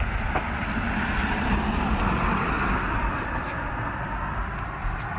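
Steady road and wind noise from a moving car: a low rumble with an even hiss, swelling slightly and easing again.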